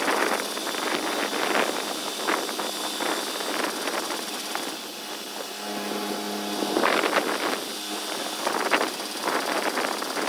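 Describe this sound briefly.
Diesel engine of a boom truck running steadily to drive its truck-mounted knuckle-boom crane as the crane swings a load up to the roof.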